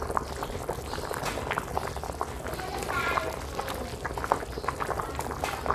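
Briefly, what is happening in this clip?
A pot of beef and vegetable soup boiling at a steady bubble, with a ladle stirring through it and clinking against the pot now and then.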